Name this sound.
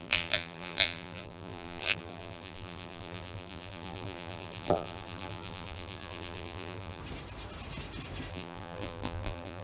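sieve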